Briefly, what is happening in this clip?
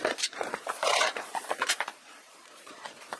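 Hands working with a mains cable, loose wires and a small plastic electrical box on a wooden panel: irregular clicks, taps and rustles.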